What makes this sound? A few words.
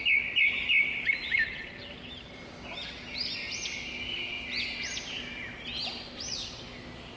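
songbird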